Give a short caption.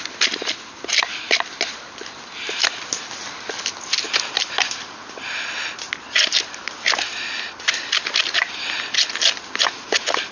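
Bushcraft knife carving a log into a mallet handle: the blade biting into the wood with sharp, irregular cracks and snaps as chips come away, in clusters with short pauses.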